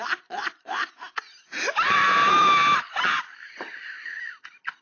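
A woman laughing in short bursts, then a loud, high-pitched scream about two seconds in that holds for about a second.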